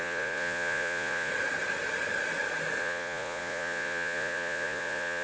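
Hair dryer blowing steadily with a high whine over the rush of air, switched off near the end. It is drying a freshly airbrushed layer of acrylic flesh-tone paint before the next coat.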